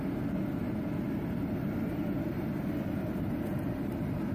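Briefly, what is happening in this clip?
Pickup truck running and rolling slowly over farm ground, heard from inside the cab: a steady low engine-and-tyre noise.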